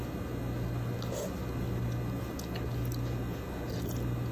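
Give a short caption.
Close-miked eating sounds from spoonfuls of soup: wet mouth noises and chewing in short separate bursts.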